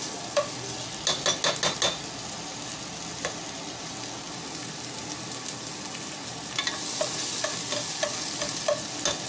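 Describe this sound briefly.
Sliced onions sizzling in oil in a nonstick pot, stirred with a utensil that scrapes and clicks against the pot.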